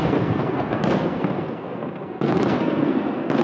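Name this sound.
fireworks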